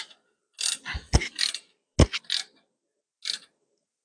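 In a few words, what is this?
ratchet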